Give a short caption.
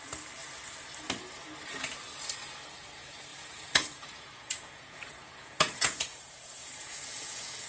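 Pot of affang soup sizzling on the hob while it is stirred.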